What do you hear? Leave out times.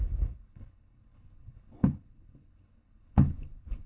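Handling noise from a Pentax 67 camera body being held, shifted on a wooden tabletop and scrubbed with a cotton swab.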